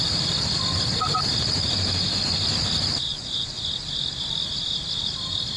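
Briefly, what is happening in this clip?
Crickets chirping steadily in fast, even pulses.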